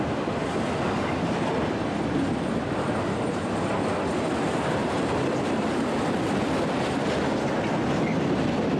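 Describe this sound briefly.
Freight train of enclosed autorack cars rolling past close by: a steady rumble of steel wheels on the rails, with a few brief high squeaks now and then.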